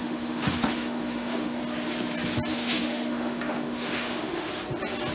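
Fire hose being rolled up by hand on a concrete floor: soft scuffing of the hose jacket and a few light knocks, about half a second in and again about two and a half seconds in, over a steady low hum.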